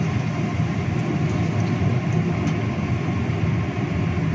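Ground spice paste sizzling in hot oil in a wok, a steady frying hiss, while a wooden spatula stirs it with a few light taps.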